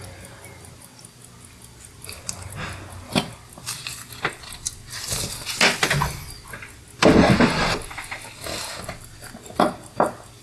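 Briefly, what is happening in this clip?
Irregular small clicks, taps and rustles of gloved hands and steel tweezers handling a pocket watch movement in a metal movement holder.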